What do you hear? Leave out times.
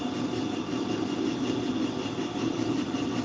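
Tormek T-4 wet grinder running, with a knife held in a KJ-45 jig being ground against its turning wheel: a steady rasping grind over the machine's hum as the edge is worked down until a burr forms.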